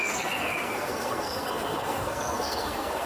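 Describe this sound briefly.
Several wild songbirds singing, with many short chirps, whistled phrases and quick trills overlapping throughout, over a steady background hiss.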